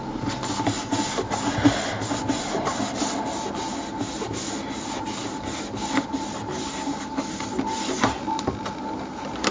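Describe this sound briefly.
Hands rubbing and smoothing over a sheet of paper, pressing a glued fold flat.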